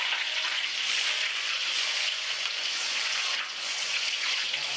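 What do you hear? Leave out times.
Cubes of tofu going into hot oil in a wok.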